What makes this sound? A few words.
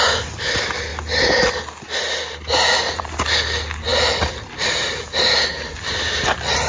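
breathing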